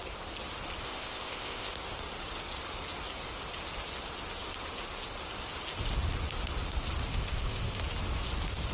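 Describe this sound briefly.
Steady rain ambience, an even hiss of rain on a surface with scattered sharp ticks.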